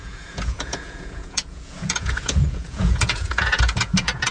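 A combination spanner tightening the bolts of a Grammer seat mount on the cab floor of a John Deere 6610 tractor: irregular metal clicks and scrapes, coming quickly about three seconds in.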